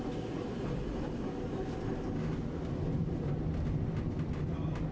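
Vintage 1905 BC Electric interurban streetcar running along the track: a steady low electric motor hum that grows stronger about two seconds in, over the clatter of the wheels on the rails with a few sharp clicks from rail joints.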